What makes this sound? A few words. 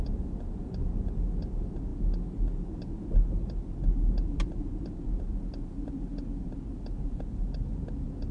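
turn signal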